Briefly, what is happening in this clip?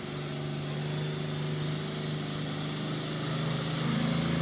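Turbocharged diesel semi truck running flat out under load on a pulling track, its engine note steady and growing louder as it comes closer.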